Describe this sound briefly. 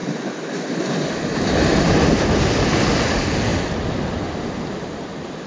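Sea wave breaking and splashing against a breakwater of concrete armour blocks over a steady wash of surf.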